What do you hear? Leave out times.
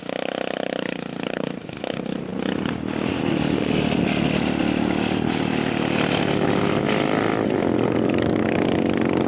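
Off-road motorcycle engine revving as it rides across sand, its pitch rising and falling with the throttle.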